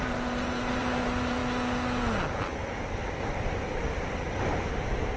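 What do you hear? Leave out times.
Onboard audio from a HawkSky electric RC plane.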